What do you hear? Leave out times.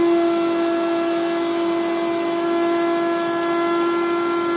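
Table-mounted router with a straight bit running at a steady high whine while plywood is fed past it along the fence.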